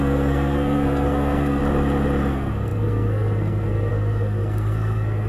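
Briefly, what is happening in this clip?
Jinling 250 ATV engine running under way, its note rising and falling with the throttle. The engine eases off briefly past the two-thirds mark.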